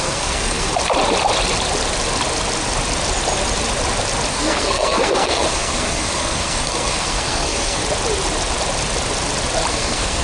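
A hooked salmon trout splashing at the pond's surface while being played on the line, twice: briefly about half a second in, then louder about four and a half seconds in, over a steady low rumble.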